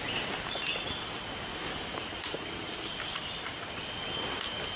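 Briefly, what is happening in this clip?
Forest ambience dominated by a steady, high-pitched insect drone.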